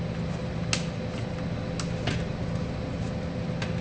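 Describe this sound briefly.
Steady low machine hum in the room, with a few light sharp clicks as small metal tools are picked from a bit tray.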